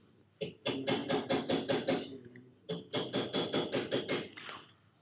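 Small hammer tapping a silver bangle on a mandrel, light quick strikes at about six a second, each with a brief metallic ring, in two runs separated by short pauses. The bangle's edge is being tapped and rolled over the mandrel to form an anticlastic bangle.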